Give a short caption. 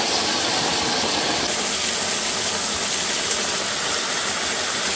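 Steady rush of flowing water.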